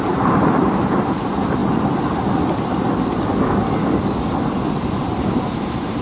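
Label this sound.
thunderstorm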